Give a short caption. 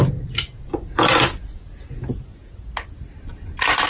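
AA rechargeable batteries clinking and clattering as they are handled and loaded into an underwater strobe's battery compartment, with clicks of the battery cap being removed and refitted. About a dozen irregular knocks and short rattles, separated by quiet gaps.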